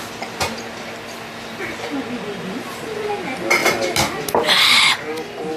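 Tableware clinking on a dining table: a few light knocks early and a cluster of sharper clicks about three and a half seconds in, followed by a short breathy rush of noise just before five seconds.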